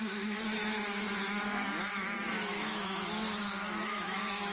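Several 125cc race motorcycles running hard on a grass track: one steady, high-revving engine note throughout, with other bikes' engines rising and falling in pitch over it.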